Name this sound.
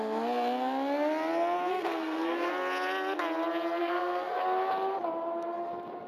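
motorcycle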